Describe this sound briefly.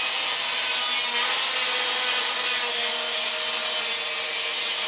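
Angle grinder with a cut-off wheel running at speed and cutting through thin 16-gauge hot-rolled steel sheet: a steady, loud, high-pitched grinding.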